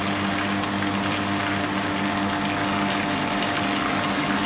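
Electric surface jet pump of an IBO hydrophore set running with a steady hum, unable to draw water up from the well.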